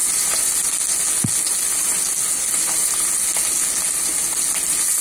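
Chopped red onion and garlic frying in sesame oil in a kadai: a steady sizzle with light crackles, growing louder near the end. One soft knock about one and a half seconds in.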